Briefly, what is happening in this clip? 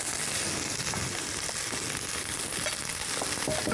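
Sliced onions sizzling as they fry in hot oil in a stainless steel pot, with short clicks and scrapes of a silicone spatula stirring them.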